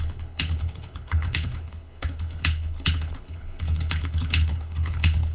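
Typing on a computer keyboard: irregular bursts of keystroke clicks, several a second with short pauses, over a low steady hum.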